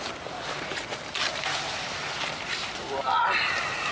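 Rustling of corn leaves and stalks as someone moves through a dense cornfield, with a sharp click about one and a half seconds in and a brief murmured voice near the end.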